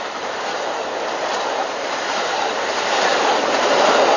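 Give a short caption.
Amtrak passenger train's locomotive horn sounding the grade-crossing signal: long, long, short, long.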